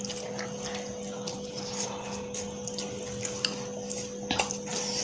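Children eating noodles: soft slurping and a few light clicks of a spoon against a ceramic bowl, over a faint steady hum.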